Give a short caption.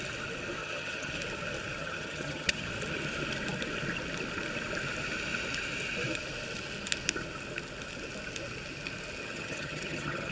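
Muffled underwater sound through a camera's waterproof housing during a scuba dive.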